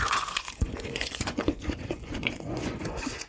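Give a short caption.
Close-miked chewing and biting of food: a continuous run of small, moist mouth clicks and bites.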